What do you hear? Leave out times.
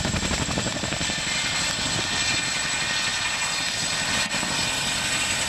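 RAF Chinook tandem-rotor helicopter running close by.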